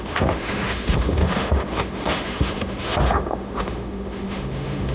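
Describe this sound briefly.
Scattered taps, bumps and rustles of a hardcover picture book being handled close to the microphone.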